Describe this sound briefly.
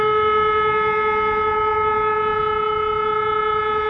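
Civil-defence air-raid siren sounding one steady, unbroken tone for a training alert, swelling and fading slightly in loudness.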